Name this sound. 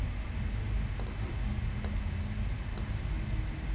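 computer mouse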